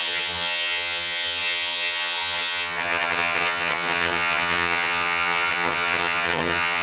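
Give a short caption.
Large circular saw blade of a breast bench sawmill ripping Douglas fir. Its steady whine while running free alternates with three stretches of loud cutting noise as boards are fed through it.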